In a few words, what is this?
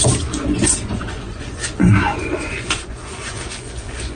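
water tap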